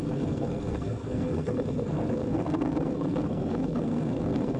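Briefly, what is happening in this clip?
Boat engine running at a steady drone under a loud low rumble.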